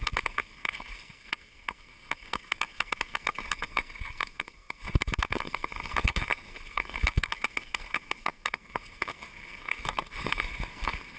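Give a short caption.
2011 Specialized Stumpjumper mountain bike descending a rough, rocky dirt trail: a rapid, irregular clatter of rattles and knocks as it runs over bumps, over a faint rush of tyre noise. The clatter thickens and thins with the roughness of the ground.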